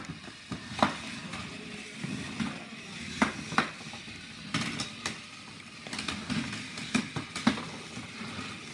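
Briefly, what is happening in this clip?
Hexbug BattleBots toy robots' small motors running in a plastic arena, with frequent sharp plastic clacks as the bots strike each other and the arena walls.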